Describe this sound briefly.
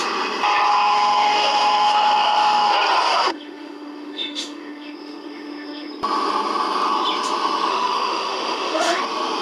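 Steady bus interior running noise, heard as played back through a TV speaker.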